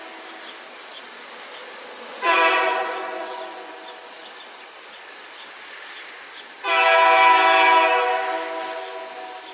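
Locomotive air horn sounding two blasts, a shorter one about two seconds in and a longer one about six and a half seconds in, each starting sharply and fading out.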